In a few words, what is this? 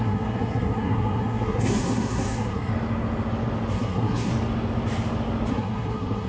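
vehicle engine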